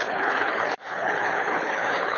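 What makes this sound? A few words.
motorcycle engine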